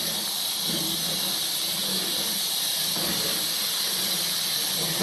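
Steam locomotive standing in steam, giving off a steady hiss of escaping steam, with uneven low sounds coming and going underneath and a brief louder sound near the end.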